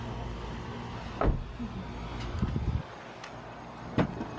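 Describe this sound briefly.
Car sounds.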